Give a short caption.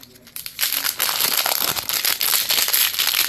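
Clear plastic wrapping crinkling and crackling as it is handled and pulled off a small controller battery pack.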